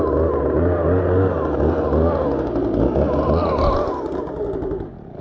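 An engine running steadily, its pitch wavering slightly, then dying away about four and a half seconds in.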